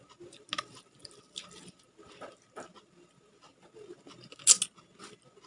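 Close-up eating by hand: fingers mixing rice and chicken curry on a steel plate, then chewing with small wet mouth clicks. The clicks come irregularly, and one sharp click about three-quarters of the way through is the loudest.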